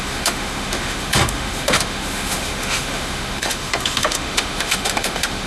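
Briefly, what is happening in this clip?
Irregular clicks, knocks and rattles of plastic wiring connectors and the metal radio chassis being handled as a car's factory radio is pulled from the dash and its connectors are worked loose, over a steady low hum.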